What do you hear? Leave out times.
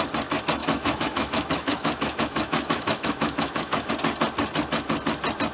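Home embroidery machine stitching out a design.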